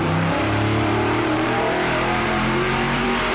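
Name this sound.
V8 engine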